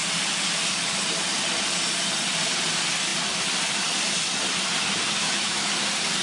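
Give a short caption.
GWR Hall-class 4-6-0 steam locomotive No. 4953 blowing steam from its open cylinder drain cocks, a loud steady hiss, as it pulls slowly away.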